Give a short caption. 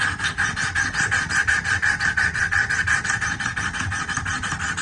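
Sharpening stone on a Wicked Edge guided-rod arm rubbed along a recurve pocket knife blade in quick, even, repeated strokes. These are test passes over the marker-coated bevel to see where the stone is touching at the set angle.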